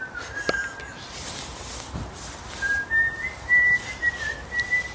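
A person whistling a few soft notes: a short phrase at the start, then a longer run of held notes stepping slightly up and down from about three seconds in. A single sharp click sounds under the first phrase.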